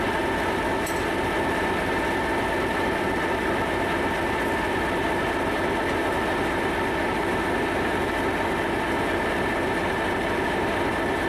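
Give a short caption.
Class 67 diesel locomotive's two-stroke V12 EMD engine running steadily, with a constant high whine over the engine noise.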